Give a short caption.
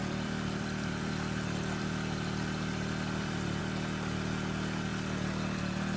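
Honda WX15 water pump's small engine running steadily at constant speed, with water rushing through the sluice.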